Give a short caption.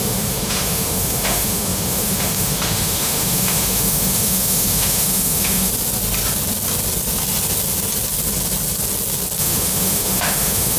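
Seafood sizzling and frying on a teppanyaki iron griddle as the chef turns it.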